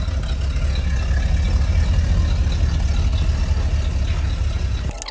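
Steady low rumble of the 1988 Chevy pickup's engine idling; it cuts off suddenly near the end.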